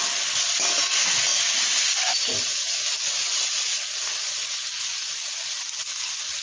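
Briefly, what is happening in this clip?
Potato, pea and brinjal bhaji sizzling in oil in a kadhai, with a steady hiss. A steel ladle scrapes and knocks against the pan as the vegetables are stirred.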